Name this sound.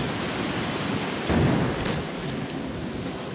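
waves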